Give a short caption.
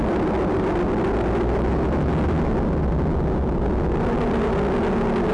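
Corvette V8 engine held at high revs during a drift, loud and steady with a deep low rumble.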